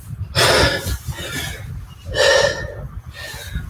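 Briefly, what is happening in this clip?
A man breathing hard from exertion during a high-intensity kettlebell workout.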